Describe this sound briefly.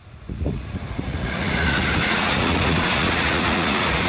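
JR 313 series electric multiple unit passing close by on the line.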